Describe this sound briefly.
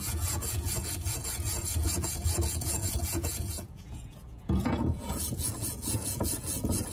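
Hand wire brush scrubbing surface rust off a steel knife blade in rapid back-and-forth strokes.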